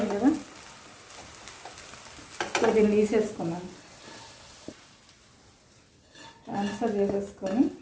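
Soya chunks frying in oil in a pan, stirred and scraped with a metal spatula, with a sharp clatter at the start. Later the chunks are tipped and scraped out of the pan onto a steel plate.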